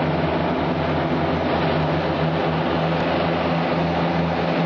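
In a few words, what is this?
airplane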